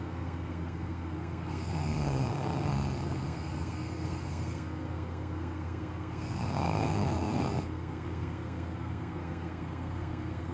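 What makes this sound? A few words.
snoring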